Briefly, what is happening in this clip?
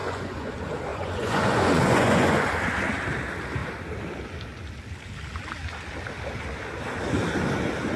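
Small Black Sea waves breaking and washing over a pebble shore.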